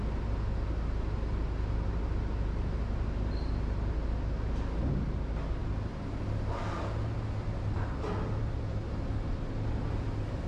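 2017 Porsche Cayenne idling with a steady low engine hum that shifts slightly in pitch about six seconds in, with a couple of brief hisses in the second half.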